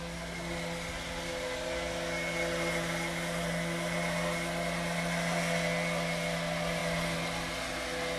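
Electric random orbital sander running steadily with a constant hum, its pad sanding old varnish off a wooden boom down to bare wood.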